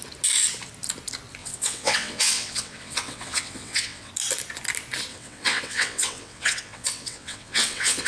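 Close-up eating sounds: sucking and slurping meat out of snow crab legs, with wet chewing and many short, sharp clicks and smacks; the loudest slurp comes about half a second in.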